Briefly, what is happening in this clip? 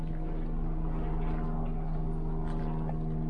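Diesel engine of a Hidromek tracked excavator running steadily with an even hum.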